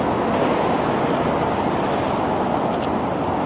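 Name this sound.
traffic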